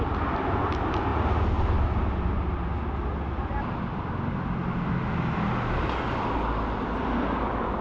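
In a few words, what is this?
car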